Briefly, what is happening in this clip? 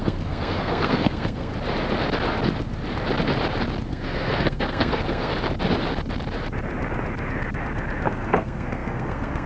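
Wind buffeting an outdoor microphone.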